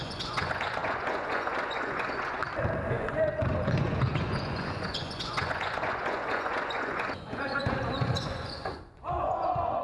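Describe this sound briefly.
Indoor basketball game in play: a basketball bouncing on the sports-hall floor, mixed with players' shouts and calls on court.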